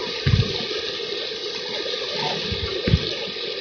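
Steady rush of a fast-flowing river, with two brief low thumps, one about half a second in and one about three seconds in.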